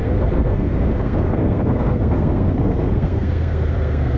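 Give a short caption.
Yamaha TDM900's parallel-twin engine running steadily under the rider, its low engine note shifting in pitch a few times as the speed changes.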